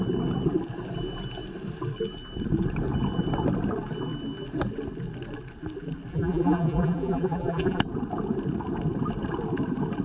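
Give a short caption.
Scuba diver's regulator breathing underwater.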